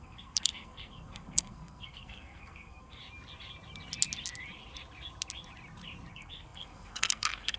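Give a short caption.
Close handling of pearls and a large freshwater mussel: scattered sharp clicks of hard pearls tapping together in the hand and against the shell.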